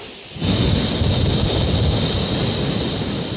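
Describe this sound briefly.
A man's long breathy "heeee" exhalation, the Triple Warmer sound of the Six Healing Sounds qigong practice.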